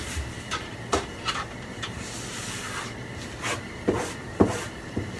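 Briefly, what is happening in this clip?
Hands wiping out the inside of an under-sink kitchen cabinet with a wipe: scattered knocks and taps against the cabinet.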